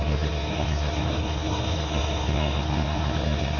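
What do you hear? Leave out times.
Diesel multiple unit approaching slowly along the track, its engine a steady low drone throughout.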